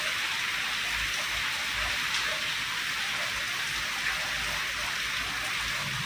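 Heavy rain falling in a steady hiss, with a few sharper drop hits.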